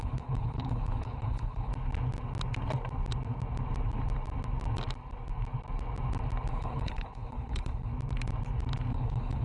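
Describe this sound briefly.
Wind buffeting a bike-mounted Garmin VIRB action camera's microphone while cycling at about 19 mph, a loud, steady low rumble. Frequent small clicks and rattles from the bike going over the cracked road surface are heard throughout.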